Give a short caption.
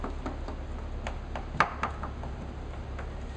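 Puppies' claws and paws clicking and tapping on a hardwood floor, with scattered knocks as they bump into toys.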